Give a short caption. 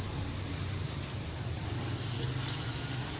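Steady low rumble of road traffic beneath an elevated highway.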